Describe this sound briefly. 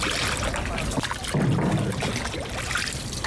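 Water splashing and dribbling as bamboo-tube fish traps are hauled up out of a river.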